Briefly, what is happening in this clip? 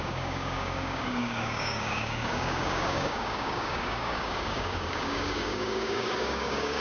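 Bus engines pulling away and accelerating, their pitch rising and falling, over steady road traffic noise.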